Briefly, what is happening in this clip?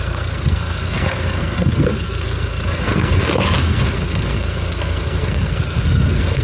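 Dacia Duster SUV crawling down a steep rocky track, its engine running at a low idle under the steady sound of stones and gravel crunching beneath the tyres.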